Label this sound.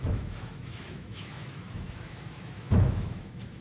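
thud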